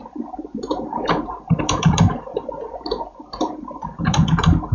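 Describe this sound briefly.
Scattered clicks of a computer mouse and keyboard, some in quick clusters.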